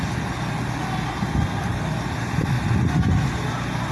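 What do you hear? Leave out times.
Diesel light-rail railcar idling at a station platform: a steady low engine hum.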